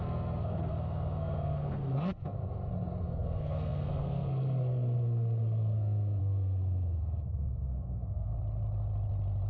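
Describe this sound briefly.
C7 Corvette Z06's supercharged LT4 V8 exhaust, running through long-tube headers and a catted X-pipe, heard close to the tailpipes while driving.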